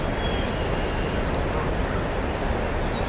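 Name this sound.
outdoor ambience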